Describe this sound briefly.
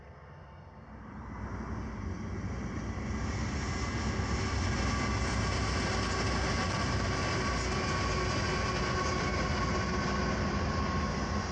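A long passenger train of stainless-steel carriages (The Ghan) passing close by, its wheels rolling steadily over the rails.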